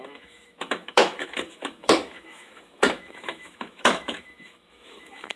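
Four sharp knocks or clicks about a second apart, with lighter clicking between them.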